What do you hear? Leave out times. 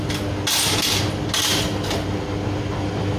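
A metal spoon clinking against a stainless steel plate and cockle shells as cooked cockles are spooned out.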